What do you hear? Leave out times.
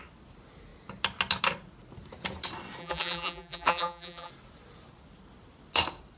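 Steel workpiece and tools being handled at a drill-press vise: an irregular series of metal-on-metal knocks, scrapes and clatter.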